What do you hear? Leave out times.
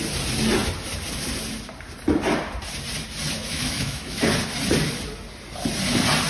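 Mini paint roller rolling wet paint into the inside corner of a wall: a rubbing swish that comes in repeated strokes.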